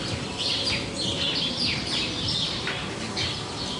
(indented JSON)
{
  "title": "Berlin Bürknerstr., backyard window - sparrows in front of my window",
  "date": "2008-09-10 12:00:00",
  "description": "10.09.2008 12:00\nall at once there were a bunch of clamorous sparrows in front of my window",
  "latitude": "52.49",
  "longitude": "13.42",
  "altitude": "45",
  "timezone": "Europe/Berlin"
}